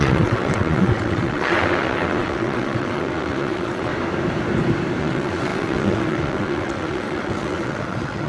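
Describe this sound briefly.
Construction-site noise of heavy machinery running, with wind gusting on the microphone in swells and a few sharp metallic knocks.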